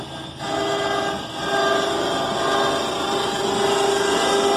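Cheap Harbor Freight electric winch running with a steady motor whine, paying out cable as the loaded truck-bed slide rolls out of the van.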